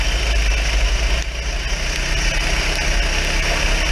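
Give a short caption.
Racing kart engine running at race pace on a wet track.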